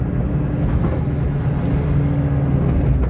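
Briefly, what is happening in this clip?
KATO crawler excavator's diesel engine running steadily under working load, its pitch stepping up and down as the load changes, with a few scattered knocks.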